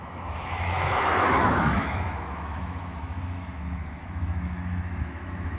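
Distant, steady drone of an Avro Lancaster's four Rolls-Royce Merlin engines as the bomber approaches low. A broad rushing swell rises and fades about one to two seconds in.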